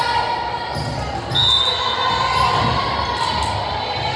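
Volleyball match in an echoing school gym: a continuous wash of crowd noise, with a brief high-pitched tone about a second in and a couple of sharp ball-hit knocks later on.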